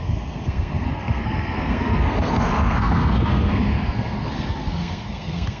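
A vehicle passing outdoors, its noise swelling to a peak about halfway through and then fading, over wind buffeting the microphone.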